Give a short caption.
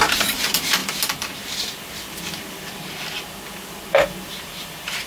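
Solid candle wax being crumbled by hand and pried apart with a knife.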